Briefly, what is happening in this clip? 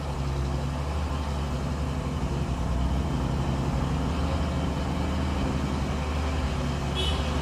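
Heavy truck's diesel engine pulling under load up a steep climb, a steady low note that grows louder as the truck comes closer.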